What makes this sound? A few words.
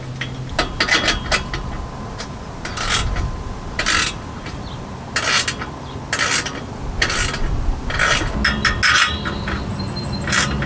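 ratchet wrench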